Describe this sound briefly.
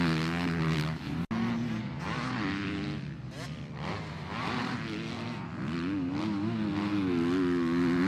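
Motocross dirt bike engines riding the track, the engine note rising and falling with the throttle.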